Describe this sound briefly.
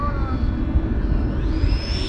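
Wind rumbling on the microphone.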